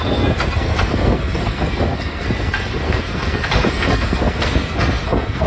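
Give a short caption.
Freight cars of a mixed train (gondolas, tank cars, covered hoppers) rolling past close by: a steady rumble of steel wheels with a clickety-clack of wheels over rail joints.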